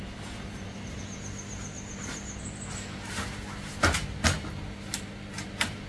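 Two loud knocks about three and a half seconds in, then several lighter knocks and clicks, from a man moving about on a corrugated sheet roof with a long hooked fruit-picking pole, over a steady low hum.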